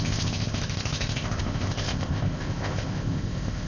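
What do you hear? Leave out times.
Small boat's engine running steadily with a low, even drone, with a rushing hiss that swells and fades over it.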